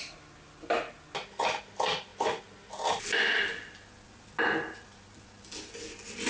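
Kitchen knife slicing an onion on a wooden cutting board: irregular knocks of the blade against the board, several in quick succession in the first half, then a few spaced-out strokes.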